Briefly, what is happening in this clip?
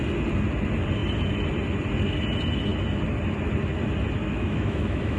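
Jewelry laser welding machine running: a steady hum and hiss with a few faint, high, unchanging tones over it.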